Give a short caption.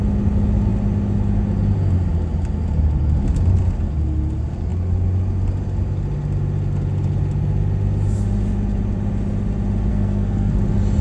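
Vehicle engine and road noise heard from inside the cabin while driving, a steady low drone whose pitch shifts a few times as the engine load changes.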